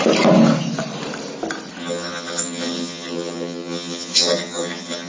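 Water from a bathroom sink tap cut off at the start, then water dripping and a few small splashes and clicks in a ceramic basin, with one sharper click about three and a half seconds in.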